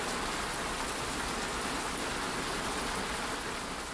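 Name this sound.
rain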